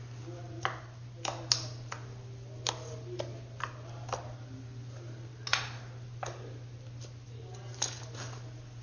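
Light clicks and taps, about a dozen at uneven spacing, of small plastic containers and caps being handled and set down on a stone countertop while slime ingredients are added, over a steady low hum.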